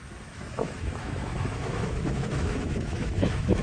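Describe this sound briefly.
Wind rushing over the microphone of a camera on a moving motorcycle, with engine and road noise beneath it.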